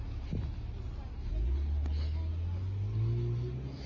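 A car driving by: a low engine hum comes in about one and a half seconds in, rises in pitch near the end, then fades. A short thump about half a second in.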